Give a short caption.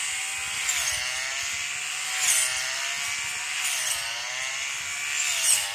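Brush cutter running steadily at high revs, heard from a distance across the field.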